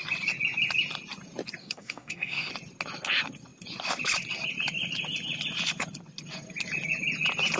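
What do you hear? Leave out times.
Close-up eating sounds: a man chewing, smacking and sucking as he bites and gnaws at a piece of curried mutton head held in his hands, with many sharp mouth clicks.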